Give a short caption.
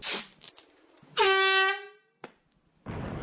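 Two short blasts from a bicycle-mounted air horn.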